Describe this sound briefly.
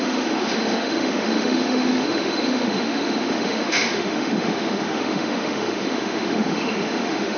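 Steady rushing background noise.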